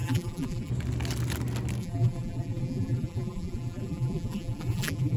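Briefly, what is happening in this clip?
Steady low hum of a supermarket's chilled display aisle.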